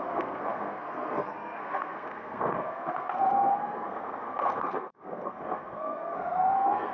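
Razor 500 electric dirt bike's motor whining as it rides, its pitch rising twice as it speeds up, over a steady rush of wind noise on the microphone. A few sharp knocks and rattles come around the middle, and the sound drops out for a moment about four and a half seconds in.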